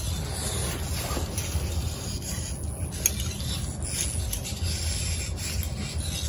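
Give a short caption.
Hobby servo motors of a small eight-servo biped robot whirring as it walks, with its foot plates scraping on a stone floor and sharp clicks now and then.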